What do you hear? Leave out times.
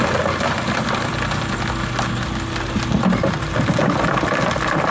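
Homemade bucket shredder driven by a washing-machine motor, running with a steady hum.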